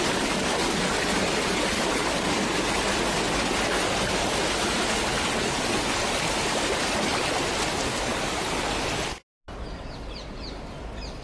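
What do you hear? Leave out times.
Floodwater rushing steadily, a continuous loud wash of water.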